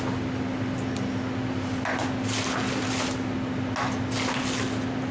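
A package being handled on a table: rustling of paper and plastic packaging, with two sharp clicks, one about one and a half seconds in and one about three and a half seconds in.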